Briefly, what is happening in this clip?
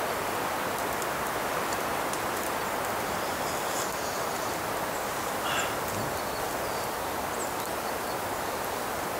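Steady rushing outdoor ambience of a stormy, wet forest, with scattered sharp ticks.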